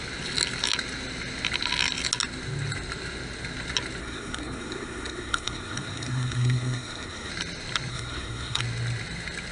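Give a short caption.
Underwater sound of a jigged bucktail fishing rig picked up by a camera mounted on the line: scattered sharp clicks and knocks over a faint steady high whine.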